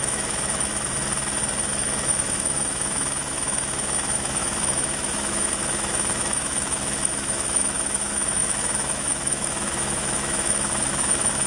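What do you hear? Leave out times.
Helicopter holding a hover: a steady high turbine whine over the fast, low beat of the main rotor, unchanging in level.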